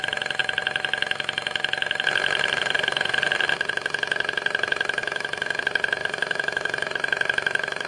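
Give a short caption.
Böhm HB7 In Line Runner miniature Stirling (hot-air) engine, fired by a small alcohol burner, running steadily with a fast, even mechanical clatter from its pistons and crank.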